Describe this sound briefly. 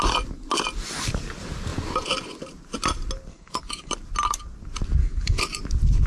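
Metal digging tools scraping and tapping against rock and loose stones while a crack in the rock is dug out: a run of sharp clicks, clinks and knocks at uneven intervals.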